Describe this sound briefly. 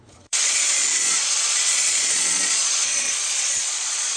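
Stainless steel sheet being cut.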